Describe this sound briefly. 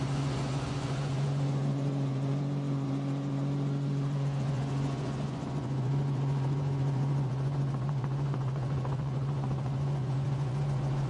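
Helicopter heard from inside its cabin: the rotor and engine make a steady low drone as it comes down to land.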